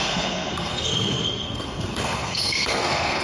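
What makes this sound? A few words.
badminton rally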